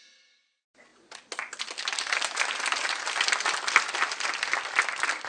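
An audience applauding. The clapping starts about half a second in, after a moment of silence.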